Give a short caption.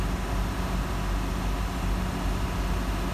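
Steady engine and road noise heard inside a semi-truck cab cruising on a wet highway, a constant low drone under tyre hiss.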